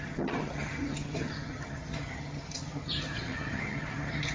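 Eating with the hand: fingers wiping and mixing food on a stainless steel plate, with a sharp tap a little under half a second in and a few lighter clicks, along with chewing.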